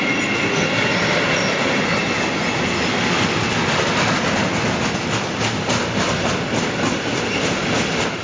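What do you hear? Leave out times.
A long train rolling past at close range, its wheels clicking over rail joints, with a faint high wheel squeal now and then.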